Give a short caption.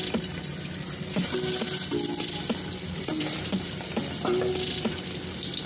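Scored, spiced boiled eggs sizzling as they fry in hot oil in a pressure-cooker pan.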